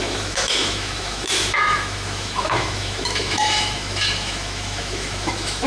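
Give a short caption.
Metal teaspoon clinking and scraping against a glass spice jar and plastic salt and pepper shakers as they are filled with salt and ground spice.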